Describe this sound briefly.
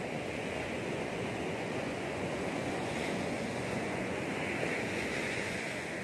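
Sea surf washing onto a sandy beach.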